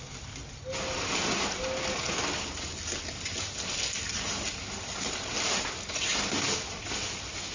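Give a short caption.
Plastic stretch wrap crinkling and rustling as it is pulled and peeled off by hand, coming and going unevenly.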